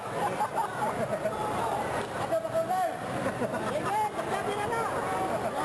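Ringside crowd noise: many voices shouting and chattering over one another, with no single clear speaker.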